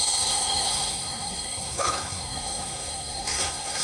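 Acetylene gas hissing steadily from a Turbo Torch air-acetylene tip, with a flint striker scraped about two seconds in and again near the end.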